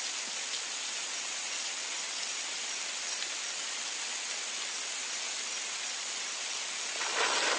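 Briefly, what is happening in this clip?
Steady hiss of flowing river water with a thin high whine.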